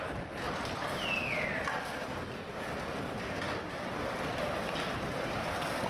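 Steady wind noise on the microphone of a camera riding on a moving fixed-gear bicycle, with a brief falling squeal about a second in.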